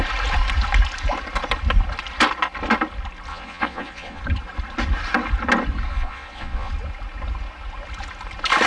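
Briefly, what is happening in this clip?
Irregular knocks and thuds against a canoe.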